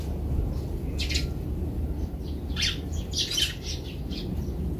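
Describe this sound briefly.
Small songbirds chirping in short, scattered calls.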